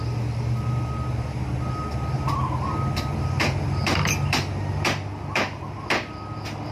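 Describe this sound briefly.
A vehicle's reversing beeper sounding a series of evenly spaced beeps over a steady low engine rumble.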